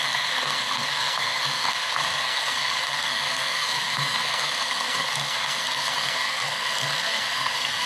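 Option-O Lagom P64 electric coffee grinder with 64 mm Mizen flat burrs grinding a 20 g dose of beans at an espresso setting: a steady, quiet grinding sound.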